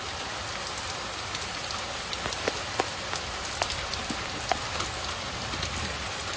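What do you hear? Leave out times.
Steady rain falling, with scattered sharp ticks of drops landing close by.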